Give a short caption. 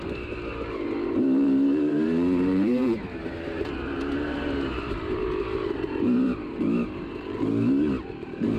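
2001 Yamaha YZ250 two-stroke single-cylinder dirt bike engine revving up and dropping back again and again as it is ridden, its pitch climbing with each burst of throttle and falling when the throttle is shut.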